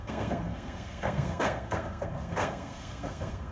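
Wooden fence posts being loaded onto a metal flatbed cart: several sharp wooden clunks as the posts are set down and slid against each other.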